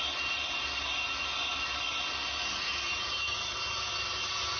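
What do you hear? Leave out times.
Ammco bench brake lathe turning a Kia Rio brake disc: the motor and spinning arbor hum steadily under a continuous metallic whine of several held high tones as the disc is resurfaced.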